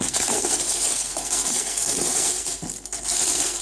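Clear plastic shrink wrap being pulled off a cardboard box and crumpled, a continuous crinkling crackle.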